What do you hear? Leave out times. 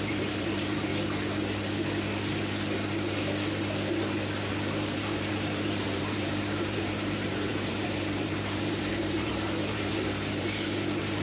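Aquarium water pump running with a steady low hum over an even rush of moving water.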